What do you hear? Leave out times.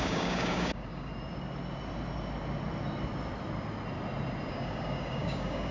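GO Transit diesel push-pull trains (MP40 and F59PH locomotives with bilevel coaches) moving through the station tracks: a heavy diesel engine rumble under drawn-out, wavering wheel squeal from the wheels grinding on curved track.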